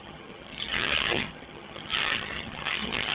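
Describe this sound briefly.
Pages of a Bible being flipped.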